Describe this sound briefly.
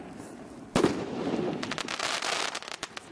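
'One Bad Mother' consumer firework cake firing a string of aerial shells.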